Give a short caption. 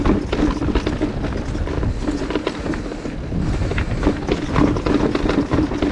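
E-mountain bike riding down a trail: wind rushing over the microphone, with tyres on the dirt surface and the bike rattling over bumps in constant, uneven noise.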